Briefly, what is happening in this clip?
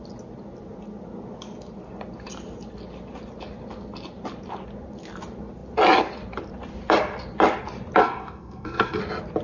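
A person chewing a mouthful of beef stew and rice close to the microphone. It is mostly faint.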